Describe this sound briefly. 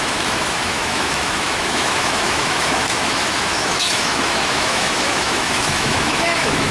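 Steady rushing wash of rain and moving floodwater, an even noise that holds at one level throughout.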